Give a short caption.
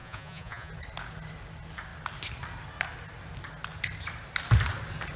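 Table tennis ball struck back and forth in a long defensive rally, with chopped returns.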